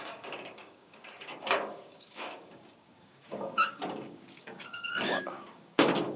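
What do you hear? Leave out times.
Rusty perforated steel hatch door over an underground shelter being handled and opened: a series of separate metal clanks and knocks.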